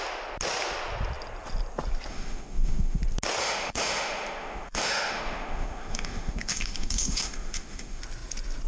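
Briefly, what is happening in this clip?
Smith & Wesson 686 revolver shots fired with minor-power-factor loads: five shots at an uneven pace, each with a short ringing tail.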